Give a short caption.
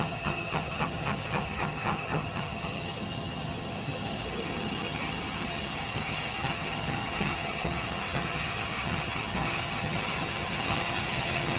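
Great Western Railway Hall-class two-cylinder 4-6-0 steam locomotive No. 4953 Pitchford Hall moving slowly.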